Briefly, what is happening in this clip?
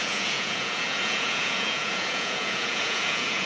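A steam-hauled passenger train passing at speed: the coaches' wheels running loudly over the rails, with the LMS Jubilee steam locomotive working hard and drawing away ahead.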